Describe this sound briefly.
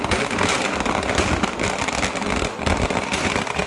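Kerala temple fireworks (vedikkettu) going off at ground level: a rapid, dense barrage of firecracker blasts.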